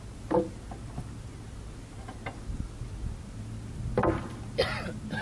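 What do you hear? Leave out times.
Wooden logs knocking as they are thrown down onto a log pile.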